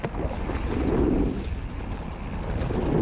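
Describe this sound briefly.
Wind buffeting the microphone of a camera riding along on a mountain bike, over the hiss and rumble of the bike's tyres rolling on leaf-covered dirt trail.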